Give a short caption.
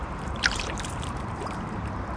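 River water lapping against the bank.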